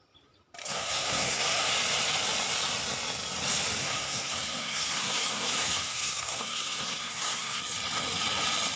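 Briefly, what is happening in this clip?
Coconut worms frying in hot oil in a pan over an open wood fire, a loud steady sizzle with flames flaring off the pan.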